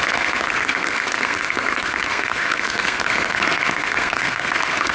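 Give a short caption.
Audience applauding steadily after a string orchestra's finished performance.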